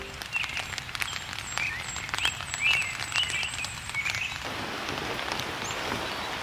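Rain pattering on a tent fly, with sharp ticks of single drops. A run of about six short high chirps from a small animal falls in the middle. From about four seconds in it gives way to a steady, even rain in the open.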